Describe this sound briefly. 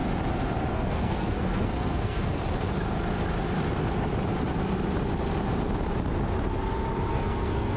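Sodi kart's engine at race pace, heard from an onboard camera with heavy wind noise.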